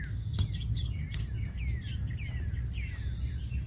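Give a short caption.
Outdoor insect and bird chorus: a steady high insect trill, with many birds giving short falling chirps over it, and a low rumble underneath.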